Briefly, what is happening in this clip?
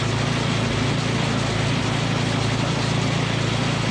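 Briggs & Stratton 8 hp single-cylinder engine of a 1985 Toro 826 two-stage snowblower running.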